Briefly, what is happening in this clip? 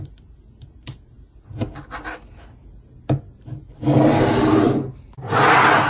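Tiny neodymium magnetic balls clicking and snapping together as they are handled, pulled apart and pressed into shape.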